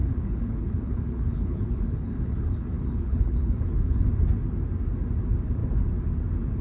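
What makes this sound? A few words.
car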